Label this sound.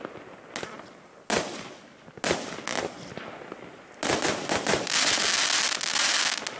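fireworks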